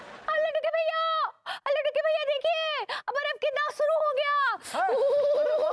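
A high-pitched voice vocalising in short, arching syllables with brief breaks, without words the recogniser could catch, as if half-singing.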